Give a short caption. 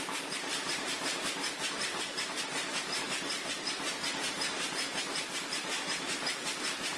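Antique Townsend 12-25 tractor engine running steadily.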